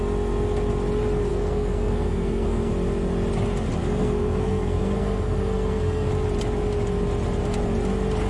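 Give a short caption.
Polaris RZR side-by-side's engine running at a steady pace under way on a dirt trail, heard from inside the open cab.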